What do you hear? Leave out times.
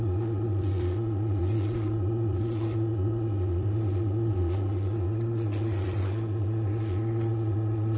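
A steady low hum, with faint soft rustles here and there from hands working a dry sellou mixture of ground toasted almonds, sesame and flour in a wide bowl.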